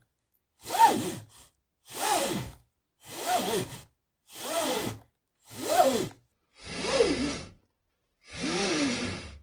Sound effects > Objects / House appliances
Rope - Shearing
A rope making a shearing noise. * No background noise. * No reverb nor echo. * Clean sound, close range. Recorded with Iphone or Thomann micro t.bone SC 420.
sheriff, pulled, lasso, cord, pull, cowboy, movement, drawn, ropes, push, handsaw, line, rush, rigging, hang, nautical, western, draw, cordage, net, pulling, boat, shear, shearing, fisherman, string, whoosh, saw, pushing, rope